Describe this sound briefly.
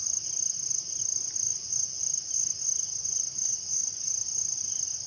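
Crickets chirping in a steady chorus.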